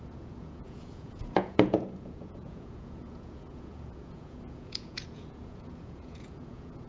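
Steel pistol parts of a Beretta 92 clicking and knocking as it is field-stripped by hand. A quick cluster of three sharp knocks comes about two seconds in, then two lighter clicks around five seconds in as the slide's recoil spring and guide rod are handled.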